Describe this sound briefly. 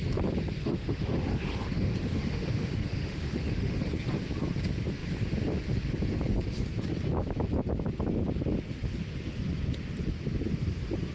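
Wind buffeting the microphone: a heavy, uneven low rumble throughout, with faint voices in the background.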